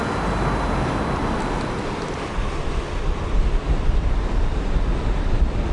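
Steady outdoor city background noise. From about two and a half seconds in, wind buffets the microphone in an irregular, gusty low rumble.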